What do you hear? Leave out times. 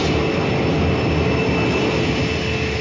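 Biesse Selco EB75 beam panel saw running: a loud, steady machine noise with a constant whine.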